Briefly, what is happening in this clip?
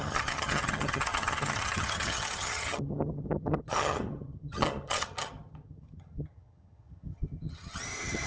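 Cordless drill-driver driving screws into a container's sheet-steel wall panel, running in bursts.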